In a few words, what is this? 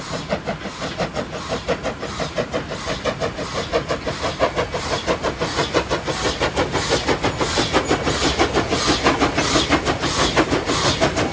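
steam locomotive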